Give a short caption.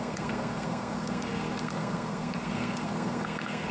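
Glass marbles giving faint, irregular clicks as they knock against each other and the rotating wooden cam of a homemade rotary marble lift, over a steady low hum.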